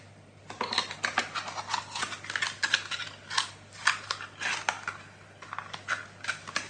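A run of light, irregular clicks and taps with some rustling: the cardboard packaging of a cosmetics advent calendar and its small jars and packets being handled.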